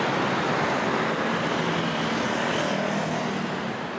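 City street traffic: cars and vans driving past in a steady wash of engine and tyre noise, easing slightly toward the end.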